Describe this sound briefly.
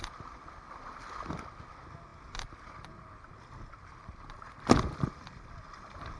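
River water rushing over a shallow riffle around a kayak, with paddle strokes in the water and a few sharp knocks and splashes.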